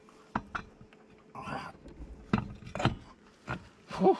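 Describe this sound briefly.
A man grunting and breathing hard with effort while fitting a tractor's front wheel onto its hub and starting the lug nuts, with scattered metallic clicks and knocks.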